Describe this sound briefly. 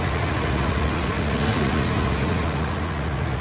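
Hydraulic power unit of a mobile scrap car baler running steadily while the hydraulic cylinders swing the press lid and side wall, with a few metal clanks.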